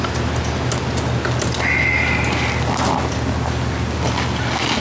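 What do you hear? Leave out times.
Scattered small metal clicks and taps of hand tools working on an outboard motor's powerhead to get a rectifier off.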